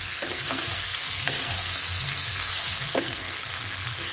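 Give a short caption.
Ridge gourd pieces sizzling with spices and moong dal in a non-stick pan while a spatula stirs them, with a steady frying hiss and short scrapes and knocks of the spatula against the pan now and then.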